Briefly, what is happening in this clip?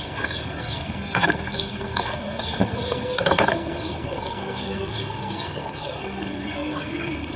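Chickens clucking and peeping in the background.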